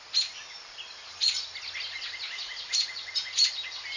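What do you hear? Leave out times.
Tropical rainforest ambience.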